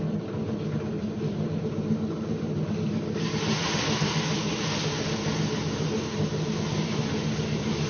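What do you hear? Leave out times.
Dry rice paddy being scraped and pushed across a dirt yard, a hissing rustle that comes in stretches.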